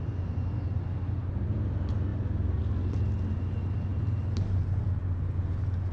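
Steady low rumble of city traffic, with a few sharp clicks about two, three and four and a half seconds in.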